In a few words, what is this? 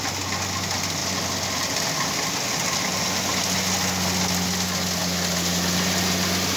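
combine harvester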